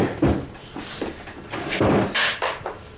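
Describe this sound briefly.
A string of light knocks and clatters: chairs moved and bowls and dishes set down on a dining table.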